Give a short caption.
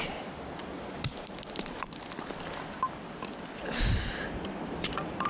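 An axe splitting firewood into kindling.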